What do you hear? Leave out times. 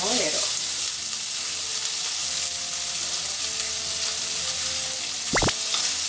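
Diced bacon sizzling as it fries in a stainless frying pan, stirred with chopsticks.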